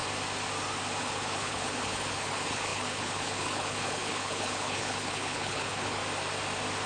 Aeroport, Barcelona, Spain - (-203) near Airport toilet
Recording of an airport toilet sounds: air blades, whistling guy, flushing water, etc...
Recorded with Zoom H4